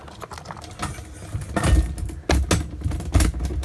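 Small clicks and knocks of a circuit board and its cables being handled and pulled out of a plastic robot-arm housing, with a few low thuds; the sharpest knock comes about two and a half seconds in.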